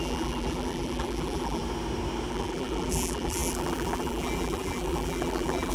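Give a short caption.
Diesel passenger locomotive idling at a standing train, a steady low hum.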